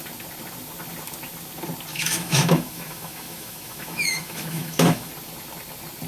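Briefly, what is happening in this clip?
A frying pan handled on a gas stove grate: scattered light knocks and clicks.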